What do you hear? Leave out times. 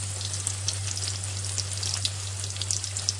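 Sliced onions sizzling in a hot wok, a steady crackle over a constant low hum.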